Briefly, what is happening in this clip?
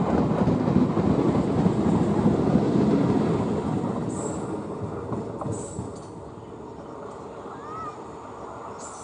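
Electric multiple-unit (EMU) local train passing close by at speed. A train horn sounds in two long blasts.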